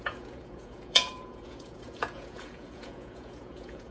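Wooden spoon stirring chicken and diced vegetables in an enamelled Dutch oven, knocking against the pot three times; the second knock, about half a second in, is the loudest and rings briefly. A faint steady sizzle of the food cooking runs underneath.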